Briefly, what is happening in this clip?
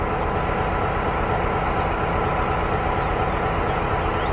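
HŽ series 2062 diesel locomotive engine running steadily.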